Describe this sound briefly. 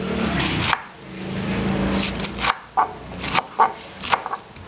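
A kitchen knife slicing through a half cabbage and knocking on a wooden chopping board, in an irregular run of cuts.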